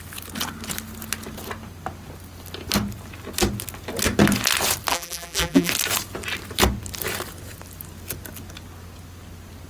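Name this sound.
slime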